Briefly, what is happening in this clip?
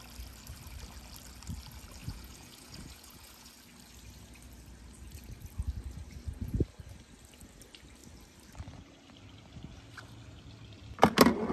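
Water trickling from a hose into a clear plastic tank and spilling over its edge.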